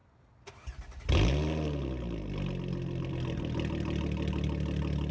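2011 B8 Audi S4's supercharged 3.0-litre V6 starting through an Armytrix exhaust with 2.5-inch cat-delete downpipes. A click and a brief crank come about half a second in. The engine then catches with a loud flare of revs that falls back to a steady idle.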